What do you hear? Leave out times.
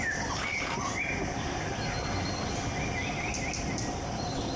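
Forest birds calling over a steady, high insect drone.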